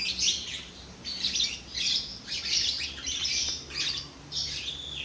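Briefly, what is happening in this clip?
Many small birds chirping and twittering without a break, a dense run of short, overlapping high calls.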